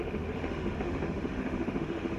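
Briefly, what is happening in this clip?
Helicopter rotor noise overhead: a steady drone with a fast low pulsing beat.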